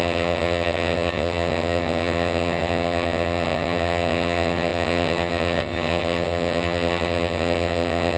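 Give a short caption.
Racing kart engine running hard on track, a loud, continuous drone whose pitch shifts slightly as the throttle varies.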